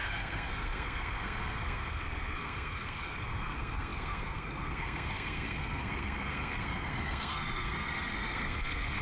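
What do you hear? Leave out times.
Combine harvester running steadily as it cuts wheat, a continuous mechanical drone, with wind rumbling on the microphone.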